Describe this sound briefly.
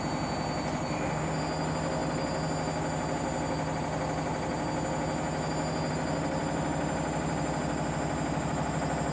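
Front-loading washing machine spinning its drum at high speed: a steady motor hum with a high whine that slowly rises in pitch as the spin builds.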